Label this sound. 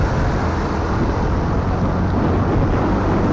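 motorcycle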